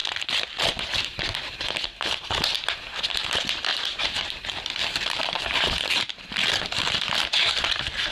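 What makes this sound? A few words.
paper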